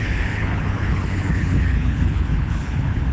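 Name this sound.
electric train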